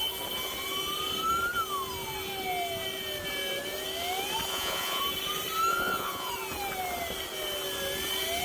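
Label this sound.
siren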